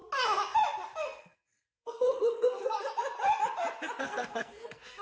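Baby laughing: a first burst of high-pitched laughter, a brief pause about one and a half seconds in, then a long run of rhythmic giggling.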